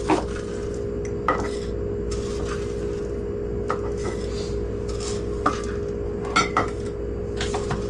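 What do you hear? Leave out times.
A small scoop clinking and scraping against a bowl and a glass canning jar as rolled oats are scooped in, in scattered irregular clinks.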